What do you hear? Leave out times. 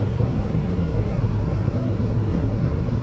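Caterpillar C13 ACERT diesel engine of a 2009 NABI 40-SFW transit bus running steadily, heard from inside the bus on the move.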